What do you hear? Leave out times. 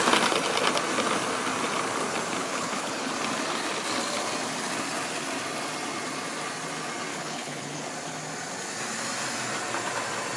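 Model railway train running on the track: the electric motor of a green model diesel locomotive whirring with wheel clicking.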